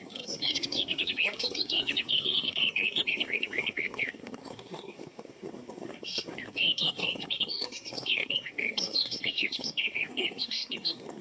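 Birds twittering in two long runs of rapid high chirps, with a pause of about two seconds between them, over a steady low background noise.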